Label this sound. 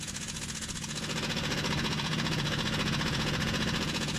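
impact wrench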